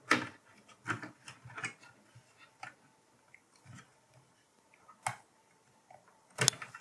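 Irregular small clicks and light scrapes of a 2.5-inch Goodram CX400 SATA SSD being slid out of its drive bay in a mini PC and handled, with sharper clicks about five seconds in and again near the end.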